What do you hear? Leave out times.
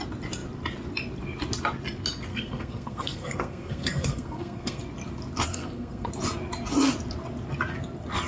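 Close-up eating sounds of spicy squid jjamppong ramyeon and chewy rice cakes being chewed, with many small wet clicks.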